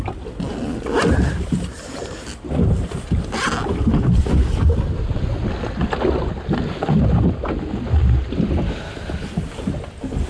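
Wind gusting on the microphone aboard a small boat at sea, with water washing against the hull and a few short knocks.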